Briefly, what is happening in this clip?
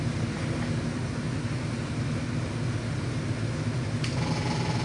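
Chevy 383 small-block V8 with Holley Sniper fuel injection running on an engine dyno.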